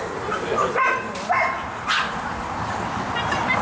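A dog barking excitedly during an agility run, with two sharp barks about a second in and a few fainter ones around them.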